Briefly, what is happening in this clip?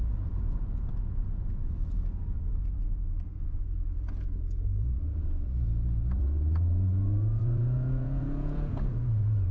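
Nissan 240SX's engine through an aftermarket exhaust, heard from inside the cabin while driving.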